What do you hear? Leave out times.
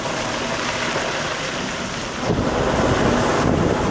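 Car traffic passing on a wet, slushy road, the tyres hissing on the slush.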